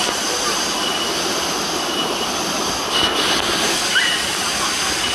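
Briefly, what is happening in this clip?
Small waterfall pouring over a rock ledge into a pool: a steady rush of water.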